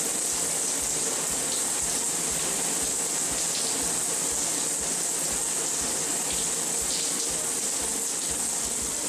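Shower running: a steady spray of water splashing onto a mesh bath scrubber and into the bathtub.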